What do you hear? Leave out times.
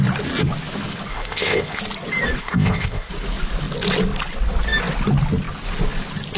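Paddle strokes in water.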